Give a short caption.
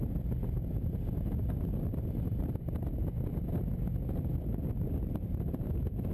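Indian motorcycle's V-twin engine running at a steady cruise with heavy wind buffeting on the microphone.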